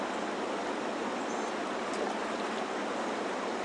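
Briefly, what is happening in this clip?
Steady rushing of a mountain stream, an even water noise, with a few faint short high chirps now and then.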